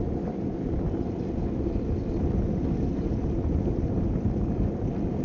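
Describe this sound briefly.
Downhill gravity kart, which has no engine, rolling on an asphalt track: a steady low rumble of its wheels on the road surface, heard through a camera mounted on the kart.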